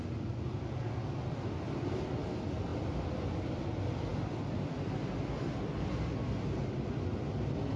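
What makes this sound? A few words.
race cars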